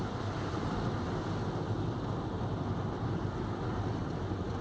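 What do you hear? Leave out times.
Steady road noise heard inside a car's cabin while driving at motorway speed: tyre and engine hum with wind, unchanging throughout.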